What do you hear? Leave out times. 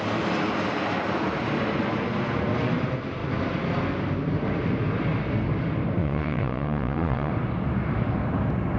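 Bombardier Global 5000 business jet's twin Rolls-Royce BR710 turbofans at takeoff power as it climbs out and passes low overhead.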